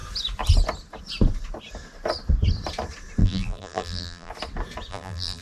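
Scattered small clicks and knocks as drain plugs are screwed back into a travel trailer's low point drains and water heater, with small birds chirping in the background.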